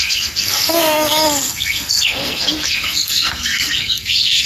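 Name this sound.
birds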